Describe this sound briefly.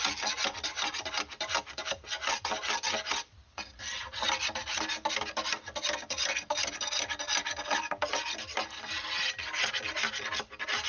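Machete blade scraping the green outer skin off a large bamboo pole in quick, rasping strokes, with a couple of short pauses.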